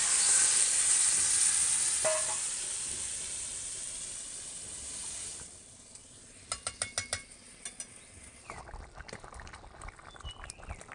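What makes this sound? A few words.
sizzling pan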